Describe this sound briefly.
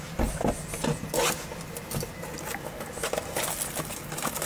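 Trading card boxes handled and set down on a table, a scatter of light knocks and taps.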